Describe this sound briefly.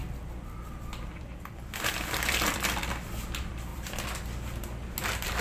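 Granulated sugar poured onto grated coconut in a wok: a crackly, rustling patter in spells.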